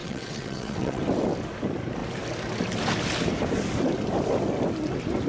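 Wind buffeting the microphone over water washing along a boat's hull, an uneven rushing noise.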